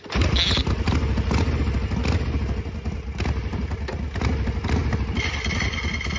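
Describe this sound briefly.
1969 generator Shovelhead Harley-Davidson V-twin being kick-started: several kicks turn it over with a mechanical clatter without it catching.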